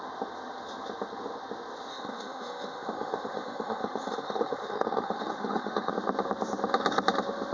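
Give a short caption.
Alstom Citadis Dualis tram-train running along the track, heard from inside the driver's cab.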